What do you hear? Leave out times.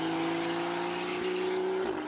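Modified BMW M135i's turbocharged straight-six, with a big turbo and a valved iPE exhaust, accelerating hard in several runs one after another: the engine note climbs through the revs and drops back at each upshift.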